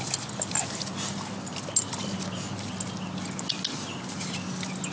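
A black Labrador moving about at a chain-link gate: scattered light clicks and scrapes, with two sharp clicks in quick succession a little past halfway, over a faint steady hum.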